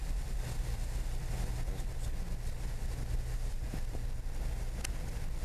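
Steady low drone of a car's engine and tyre noise, heard from inside the cabin while driving.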